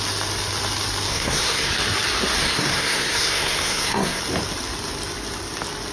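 Button and oyster mushrooms sizzling steadily as they fry in butter in a hot frying pan. The pan is tossed, with a few knocks of the pan and utensils on the cooktop, the loudest about four seconds in.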